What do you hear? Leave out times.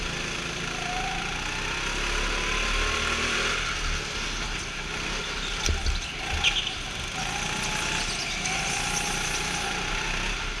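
Go-kart engines running at race speed, heard on board a kart, their pitch rising and falling with the throttle through the corners. A few short sharp knocks.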